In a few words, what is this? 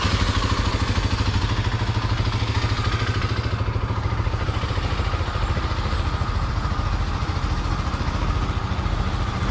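motorcycle engine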